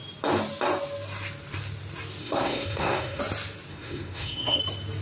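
A metal spatula pressing and scraping a stuffed paratha in a frying pan, with several sharp clinks and scrapes against the pan over a faint sizzle of frying.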